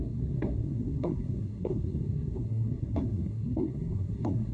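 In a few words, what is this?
clicking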